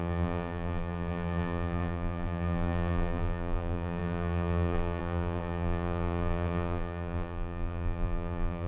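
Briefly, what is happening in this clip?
Lexmoto Echo 50cc scooter engine running at a steady cruising speed, its pitch holding level throughout, with wind rumble on the microphone.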